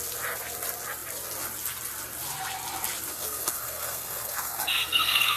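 Water spraying from a garden hose wand onto a wooden deck, a steady hiss. A bird calls briefly about four and a half seconds in.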